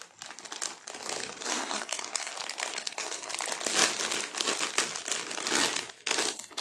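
Crinkling of packaging being handled, like a plastic cover or wrapping being crumpled: continuous for about six seconds, then a few shorter crinkles near the end.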